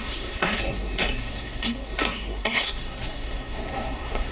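A metal spoon scrapes and knocks against a pan while stirring onion, tuna and green beans that are frying, with a steady sizzle underneath. The strokes come at an irregular pace, about eight of them, and stop about two and a half seconds in, leaving only the sizzle.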